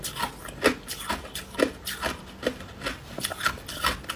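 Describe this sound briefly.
Ice being bitten and chewed close to a lapel microphone.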